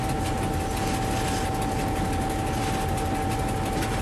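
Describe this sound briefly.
Diesel locomotive running steadily under way, heard from inside its cab, with a constant high-pitched whine over the low engine sound.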